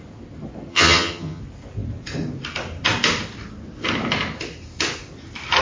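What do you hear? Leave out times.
Aluminium frame sections being handled and fitted together on a wooden workbench.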